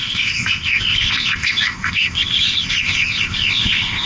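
A flock of young chickens calling together: a dense, overlapping chatter of short, high chirps and trills with no pause.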